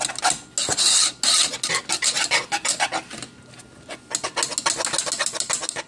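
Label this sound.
whisk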